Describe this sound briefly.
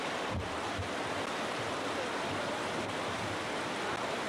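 Whitewater river rapids rushing steadily over rocks.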